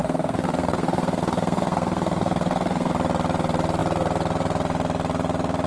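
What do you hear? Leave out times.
Vintage diesel tractor engine running steadily under load in a tractor pull.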